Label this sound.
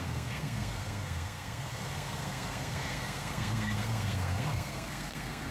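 truck engine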